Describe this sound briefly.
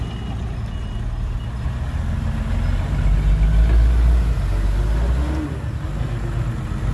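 Heavy diesel engine of an earthmoving truck or dozer running, its revs rising and falling.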